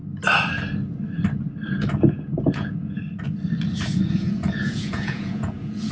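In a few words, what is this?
diesel heater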